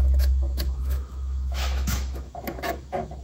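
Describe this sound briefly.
A cardboard template rubbing and scraping against a car's steel underbody as it is held up and shifted into place, with scattered light taps and clicks.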